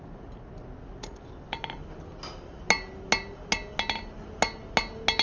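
A blacksmith's hammer lightly tapping a small forged steel staple held in tongs on the anvil face, about a dozen irregular taps starting about half a second in. Each tap gives a short metallic clink with a brief ring.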